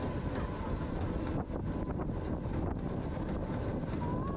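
RMF Dragon roller coaster train running along its track: a steady rumble with wind buffeting the on-ride microphone. A brief high whine rises about four seconds in.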